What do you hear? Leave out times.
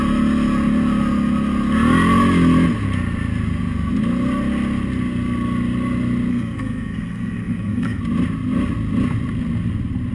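Quadzilla X8 quad bike's V-twin engine running under way.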